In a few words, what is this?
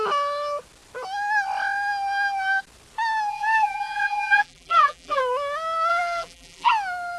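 dog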